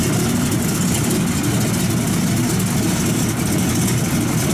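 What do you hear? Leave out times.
Republic P-47D Thunderbolt's Pratt & Whitney R-2800 Double Wasp radial engine starting.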